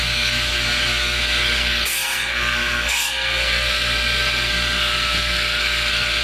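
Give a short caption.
Table saw cutting into a wooden spindle.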